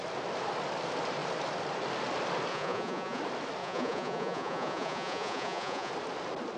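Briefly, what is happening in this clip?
Tropical thunderstorm: heavy rain with rumbling thunder swells.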